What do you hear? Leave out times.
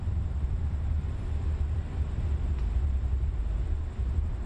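Hitachi diesel-electric locomotive 4515 idling at a standstill with a steady deep rumble.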